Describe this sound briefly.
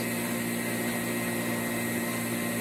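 Self-contained ice machine running in its harvest cycle: a steady mechanical hum with a thin constant high whine.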